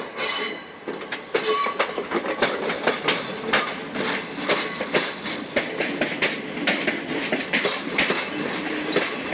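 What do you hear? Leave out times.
Renfe class 446 electric multiple unit rolling slowly through a yard, its wheels clicking and clanking over the rails.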